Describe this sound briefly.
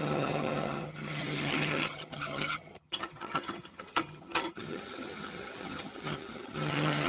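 Benchtop drill press running, its twist bit cutting through steel square tube, in a few short spells with brief breaks.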